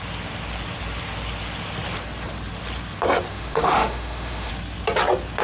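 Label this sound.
stir-frying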